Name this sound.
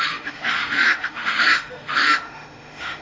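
chicken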